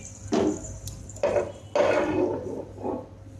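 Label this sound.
spoon and pan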